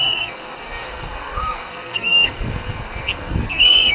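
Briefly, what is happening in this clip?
Ospreys at the nest calling.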